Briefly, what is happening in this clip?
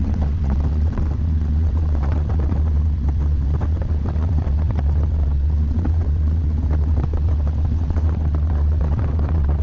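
Light airplane's engine and propeller droning steadily, heard from inside the cabin in cruising flight.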